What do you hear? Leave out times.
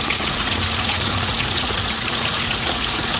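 Water pouring and trickling steadily into a garden pond from a clay-pot spout and a rock waterfall, with raindrops falling on the pond surface as many small light ticks. A faint steady hum runs underneath.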